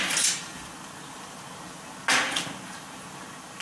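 Stainless steel flue pipe parts knocking as they are handled with gloved hands. Two quick knocks come right at the start, and a sharper one a little past two seconds in dies away over about half a second.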